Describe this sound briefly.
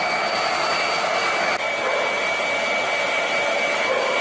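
Handheld hair dryer running steadily at close range, an even blowing rush with a high motor whine, as it blows loose shedding hair out of a dog's thick coat.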